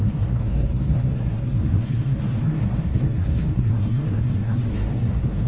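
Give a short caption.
Steady high-pitched drone of insects calling, with a low rumble underneath.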